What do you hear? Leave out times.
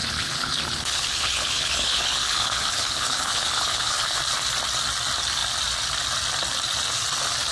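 Yellow croaker and split mackerel pan-frying in hot oil in a frying pan: a steady sizzle full of fine crackles from spattering oil.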